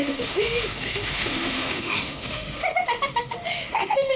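Water pouring from a pipe into a shallow concrete pool, with children splashing in it. Children's voices and laughter come in during the second half.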